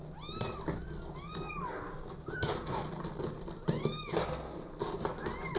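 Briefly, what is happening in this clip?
Young kittens meowing over and over: many short, high-pitched mews that rise and fall, coming in quick runs. Scattered sharp clicks and knocks come in between.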